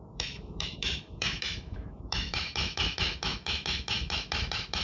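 A small steel tool tapped over and over against the magnetic tip of an inductive speed sensor, giving sharp metallic clicks. First a few irregular taps, then from about two seconds in a quick, even run of about five a second. Each tap is meant to make the sensor put out a pulse of AC voltage.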